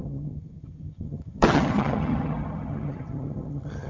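A single .300 Short Mag rifle shot about one and a half seconds in, its report rolling away in a long echo that fades over the next two seconds.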